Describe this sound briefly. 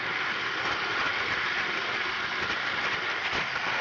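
Steady rolling noise of a model train's wheels running on three-rail O-gauge track, picked up close by a camera riding on the flatcar the locomotive pushes.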